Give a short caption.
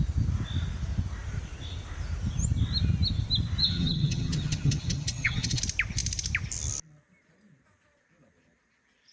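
Small birds chirping and calling.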